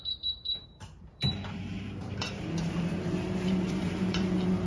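Microwave oven being set with a quick run of high beeps, then switched on about one and a half seconds in. It starts with a click and runs with a steady hum.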